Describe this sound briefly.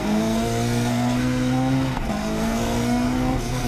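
Rally-prepared Renault Clio Williams' 2.0-litre four-cylinder engine heard from inside the cabin.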